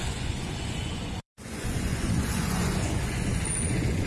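Night road traffic: a steady rumble of engines and tyres from crowded, moving vehicles. The sound drops out completely for a moment about one and a half seconds in, then the traffic noise carries on.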